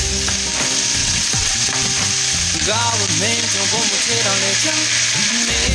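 Wood ear mushrooms sizzling in hot oil in a frying pan, stirred and scraped with a wooden spoon, with a few clicks and a sharper knock near the end.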